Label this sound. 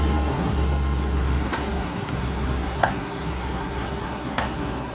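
mouse click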